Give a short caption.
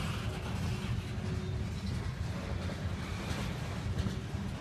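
Wheeling & Lake Erie freight train's covered hopper cars rolling past: a steady rumble of steel wheels on rail.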